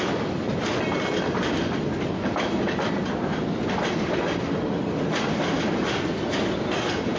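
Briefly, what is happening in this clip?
Freight train cars rolling past on the rails, the wheels clicking steadily over the rail joints.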